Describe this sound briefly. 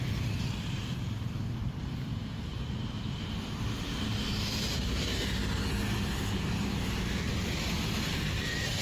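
Town road traffic: cars and motor scooters passing one after another, each swelling and fading, over a steady low rumble.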